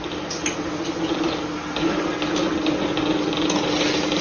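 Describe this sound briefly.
Metal spoon clinking and scraping in a stainless steel bowl of macaroni soup.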